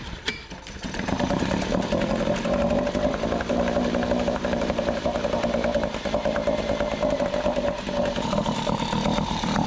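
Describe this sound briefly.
Small Nissan 3.5 hp two-stroke tiller outboard pull-started.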